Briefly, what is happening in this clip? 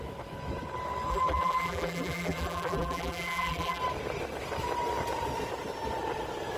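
Renault Twizy electric car driving, heard from inside its small open-sided cabin: road and wind noise under a high electric-motor whine that drifts slowly down in pitch as the car slows.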